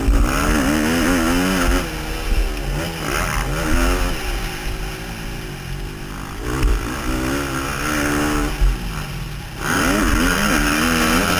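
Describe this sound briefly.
Husqvarna TC 250 four-stroke single-cylinder motocross engine revving up and dropping back again and again as the rider shifts and rolls on and off the throttle round the track, with occasional low thumps.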